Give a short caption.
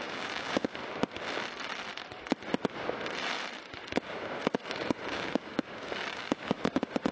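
Professional fireworks display: a fast, irregular string of sharp bangs from shells bursting, over a continuous hiss of rising comets and burning effects.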